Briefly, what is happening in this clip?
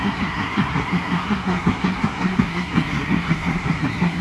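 Bavarian S 3/6 four-cylinder compound steam locomotive working a train, its exhaust beats coming in a steady rhythm that grows louder and quicker.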